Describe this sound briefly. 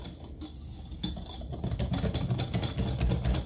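Wire whisk beating grated coconut into a thin cake batter in a glass bowl, its wires ticking rapidly against the glass.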